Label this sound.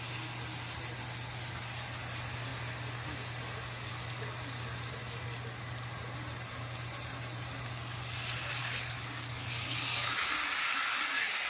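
frying steak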